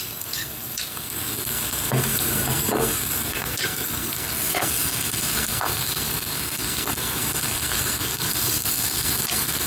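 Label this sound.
frying noodles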